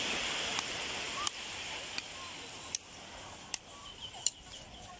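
Beach ambience: a steady hiss of surf and wind with faint distant voices, growing quieter about halfway through, and a series of sharp clicks about every three-quarters of a second.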